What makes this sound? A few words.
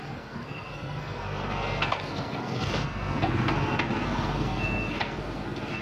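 vehicle engine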